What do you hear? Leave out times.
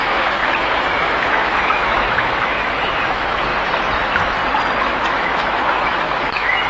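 Shallow stream flowing steadily over a stony bed, with short bird chirps now and then.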